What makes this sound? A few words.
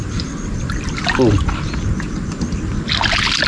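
water splashing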